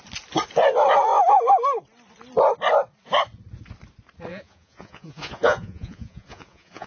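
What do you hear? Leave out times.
Dog on a forest trail barking in short sharp barks.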